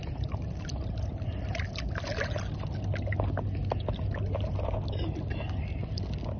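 River water sloshing and trickling with scattered light splashes, as a catfish is held in the water for release, over a steady low hum.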